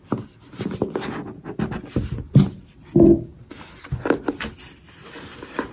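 A rigid cardboard gift box handled on a table: scuffing, tapping and rustling as the lid is worked off, with one louder thump about two and a half seconds in.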